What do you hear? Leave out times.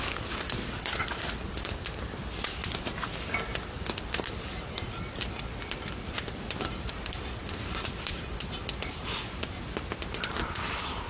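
Small wood campfire crackling.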